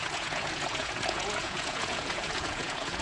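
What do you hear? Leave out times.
A steady stream of water pouring from a fountain's pipe spout and splashing into a terracotta basin below.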